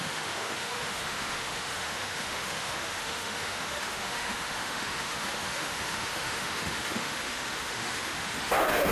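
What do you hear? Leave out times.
Large hailstones pelting down in a dense, steady roar of impacts, with a deep rumble underneath.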